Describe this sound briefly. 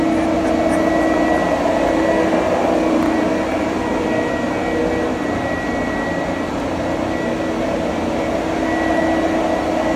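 A steady mechanical hum with a faint high whine running through it.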